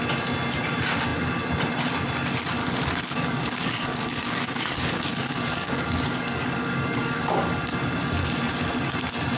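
Clear plastic oven roasting bag crinkling and rustling as it is worked over a stuffed chicken in a glass dish. Irregular crackling throughout, with a sharp click just after the start and another about seven seconds in.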